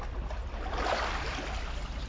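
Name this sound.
ocean waves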